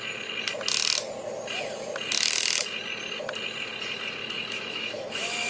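Electric motors and gearboxes of a Huina RC excavator whining as it digs into sand, curls its bucket and lifts its boom. Two brief louder rushes of noise come about a half and two seconds in, and a steadier tone near the end.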